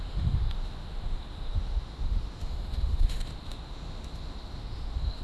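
Great tit pecking at seed and mealworms in a plastic feeder tray: light irregular taps and clicks, busiest about halfway through, over a low uneven rumble.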